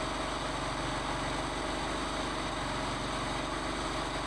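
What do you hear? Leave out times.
Small gasoline engine of a chainsaw mill running steadily at a constant speed.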